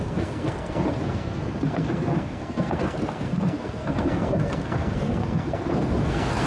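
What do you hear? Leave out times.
Wind buffeting the microphone over splashing water and small waves, recorded from a boat on open water.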